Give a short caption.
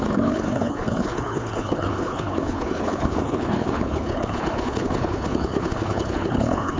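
Dirt bike engine running under load as it is ridden along a rough single-track trail.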